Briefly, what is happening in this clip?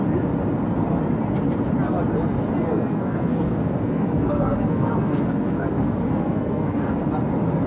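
Airliner cabin noise on descent: a steady rush of jet engines and airflow, heard from a window seat beside the wing.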